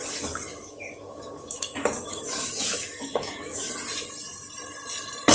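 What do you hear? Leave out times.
A spoon stirring and scraping chicken pieces frying in masala in an aluminium pressure cooker, with a steady sizzle and irregular clicks of the spoon against the metal pot.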